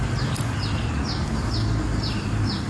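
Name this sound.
ambient rumble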